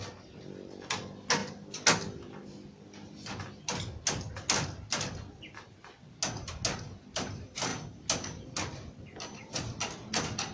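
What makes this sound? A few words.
hammer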